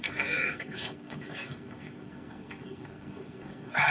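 Soft clicks and scrapes of an Irwin one-handed bar clamp being squeezed and tightened onto a wooden model, then a sharper, louder clack near the end.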